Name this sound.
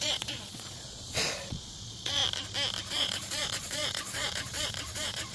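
insects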